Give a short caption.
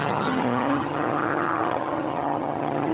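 Subaru Impreza STI's turbocharged flat-four accelerating away on track.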